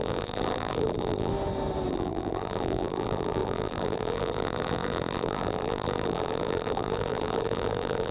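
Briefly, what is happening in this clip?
Kartcross buggy's motorcycle engine racing at high revs, heard from the cockpit.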